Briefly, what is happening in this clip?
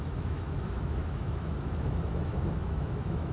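An EMU900 electric commuter train in motion.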